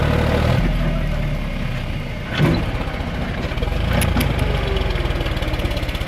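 Tractor's diesel engine running under load as it pulls a loaded sand trolley through loose sand, with one sharp knock a little under two and a half seconds in. After the knock the engine settles into an even, rapid pulsing beat.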